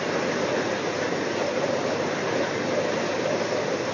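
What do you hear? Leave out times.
Saltwater aquarium's circulating water: a steady, unbroken rush and trickle of pumped water.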